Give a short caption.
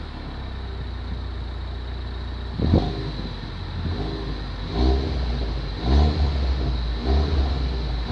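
Ford Focus ST Mk3 exhaust at the tailpipe.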